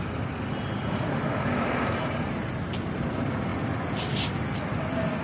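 Steady background rumble of distant traffic. A person starts speaking right at the end.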